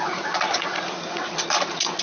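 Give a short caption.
Cordless drill boring through a wooden disc with a wood-boring bit.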